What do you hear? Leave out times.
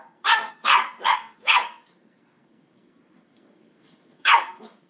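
West Highland white terrier puppy, nine weeks old, play-barking in short high yaps. The barks come in quick runs of one to six.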